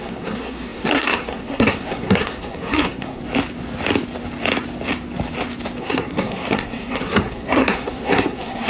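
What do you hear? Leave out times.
Biting and chewing packed crushed ice.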